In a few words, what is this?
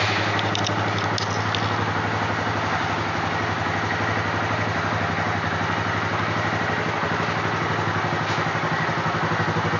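motorcycle engine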